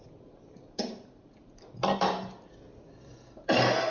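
Tableware clattering: three short knocks and scrapes of a utensil against a bowl, about a second in, at two seconds and near the end, the last the loudest.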